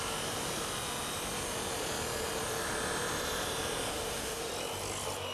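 Abrasive chop saw's cutoff wheel grinding through a threaded rod, a steady harsh hiss over the motor's whine. The cut ends about five seconds in and the wheel runs on unloaded.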